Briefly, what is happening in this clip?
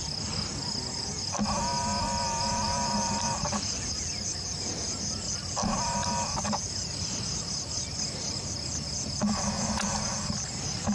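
Insects chirring steadily in a high, finely pulsing chorus.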